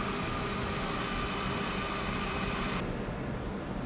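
ProtoTRAK CNC milling machine running a program on an aluminium block: a steady machine hiss with faint steady tones. The higher part of the noise cuts off suddenly about three seconds in, leaving a lower steady machine sound.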